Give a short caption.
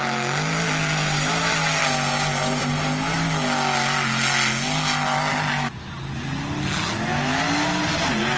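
Mud truck engines revving hard, their pitch climbing and falling again and again as the trucks power through a mud pit, with sudden changes where the footage is cut.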